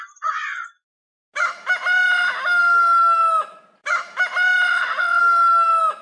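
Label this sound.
rooster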